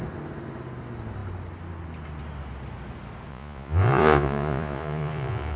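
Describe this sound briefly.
2023 Range Rover SV's twin-turbo V8 free-revving through a QuickSilver valved sport exhaust, each rev rising quickly in pitch and falling away slowly.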